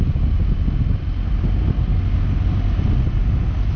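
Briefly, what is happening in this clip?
Motorcycle being ridden, its engine running under way with a steady low rumble.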